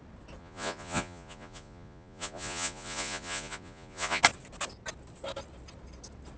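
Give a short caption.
Scattered clicks, light metal knocks and rustling from handling a braided stainless-steel propane hose and its fittings while it is routed over a metal cart and connected to a propane tank valve.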